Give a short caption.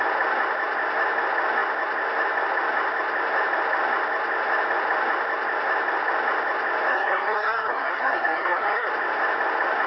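SoundTraxx Tsunami sound decoder in an HO-scale EMD E9A model locomotive playing a diesel engine at idle through the model's small onboard speaker, steady and unchanging, while the model crawls at its lowest speed step.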